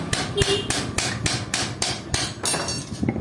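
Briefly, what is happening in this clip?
Hand hammer striking steel on an anvil.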